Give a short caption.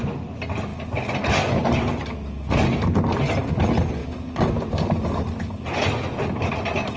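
Komatsu PC210 hydraulic excavator's diesel engine running steadily under load while its steel bucket scrapes and grinds through hard rocky soil. Rocks knock and clatter against the bucket teeth in irregular bursts.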